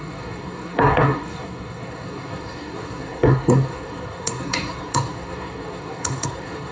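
Metal spoon clinking against a glass mug while scooping melted coffee ice cream. Two loud double clinks come about half a second in and again about three seconds in, followed by a few lighter taps.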